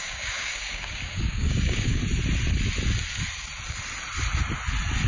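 Angus top sirloin steaks sizzling in hot olive oil in a cast iron skillet: a steady hiss that set in abruptly as the meat hit the pan.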